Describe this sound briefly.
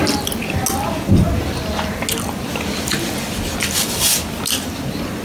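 A man chewing a mouthful of flaky, syrup-soaked sweet paratha close to the microphone: soft mouth sounds broken by scattered short clicks and smacks.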